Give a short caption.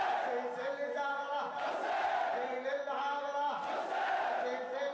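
Large crowd of men chanting a Shia mourning lament (latmiya) in unison, a sung phrase repeating over and over.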